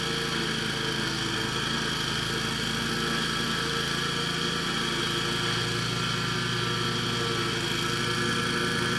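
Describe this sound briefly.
Scag zero-turn riding mower's engine running steadily, with a level, unchanging drone.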